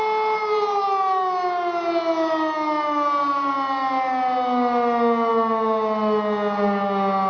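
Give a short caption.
Rooftop electromechanical siren with a mushroom-shaped cap, sounding a test.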